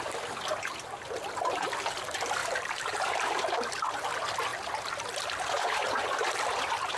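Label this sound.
water lapping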